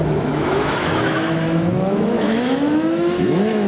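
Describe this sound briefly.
Cars accelerating hard down a drag strip. Their engines rev with pitch climbing and dropping back at each gear change, and more than one engine is heard at a time.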